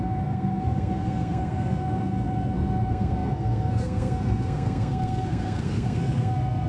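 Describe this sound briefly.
Level-crossing warning bell ringing steadily over the low rumble of waiting motorcycles and auto-rickshaws.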